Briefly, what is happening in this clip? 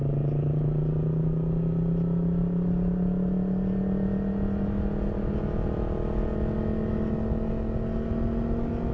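2020 Yamaha YZF-R6's inline-four engine under way.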